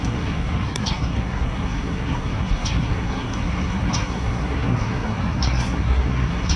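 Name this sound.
bird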